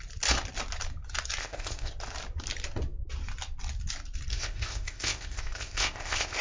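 Foil trading-card pack wrappers being torn open and crinkled by hand: a dense run of irregular crackles, with a brief pause about two and a half seconds in.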